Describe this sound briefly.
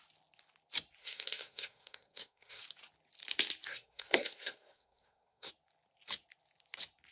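Hands squeezing, folding and stretching a large mass of glossy slime, a run of irregular wet squishes of varying length with a few short sharp clicks in the later part.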